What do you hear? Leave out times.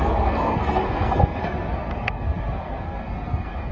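Electric locomotive horn sounding as the engine passes at speed.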